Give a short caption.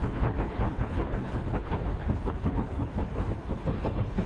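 LNER N7 0-6-2 tank steam locomotive hauling a freight train.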